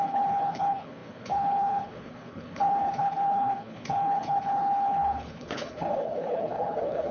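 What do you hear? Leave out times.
Hand-keyed Morse code (CW) on a ham radio station: a steady beep switched on and off in dots and dashes, with faint key clicks.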